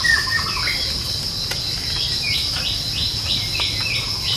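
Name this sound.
knocking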